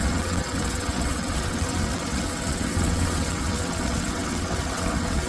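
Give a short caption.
Pressure washer running steadily, with its high-pressure spray hissing as it is swept across a wet rug on concrete.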